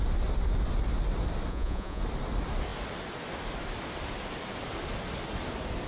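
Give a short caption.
Surf washing up a sandy beach in a steady wash of noise.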